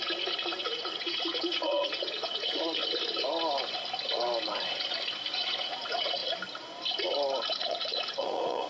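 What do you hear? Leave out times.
A long, steady stream of liquid splashing: a comically prolonged pee.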